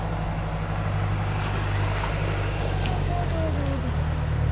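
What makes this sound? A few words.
insect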